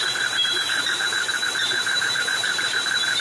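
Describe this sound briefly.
Cicadas and crickets calling in a tropical mangrove forest: a fast, even pulsing call over a continuous high-pitched whine.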